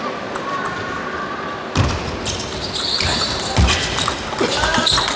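Table tennis rally: the celluloid-type ball clicking sharply off rackets and the table at an uneven pace, starting about one and a half seconds in, with thuds and short squeaks of players' shoes on the court floor.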